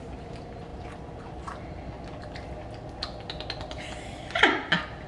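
People chewing food, with small clicks of a fork against a plate and bowl scattered through the second half. Two short, louder sounds come a little over four and a half seconds in.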